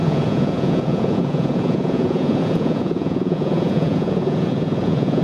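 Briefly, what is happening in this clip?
Helicopter engine and rotor running loud and steady, heard from inside the cabin as it comes down to land on the ground.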